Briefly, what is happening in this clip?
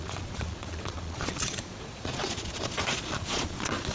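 A fabric backpack being handled, with faint rustling and scattered light clicks from its straps and metal fittings.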